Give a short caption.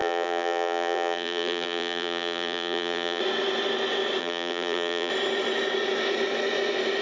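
Sound unit of a Taigen 1/16 scale Tiger II RC tank playing its simulated tank engine running through the model's small speaker, a steady buzzy drone.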